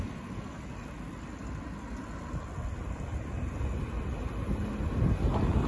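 Wind rumbling on the microphone of a moving bicycle, over the noise of street traffic; the rumble grows louder near the end.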